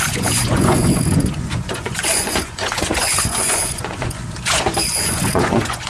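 Water sloshing and slapping against a small fishing boat, with wind on the microphone and scattered knocks.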